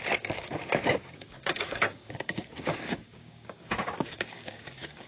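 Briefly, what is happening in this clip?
Action figure packaging being opened by hand: the cardboard window box handled and the clear plastic tray and bags pulled and crinkled, making irregular crackles, clicks and small tearing sounds.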